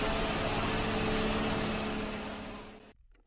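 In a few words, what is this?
gravel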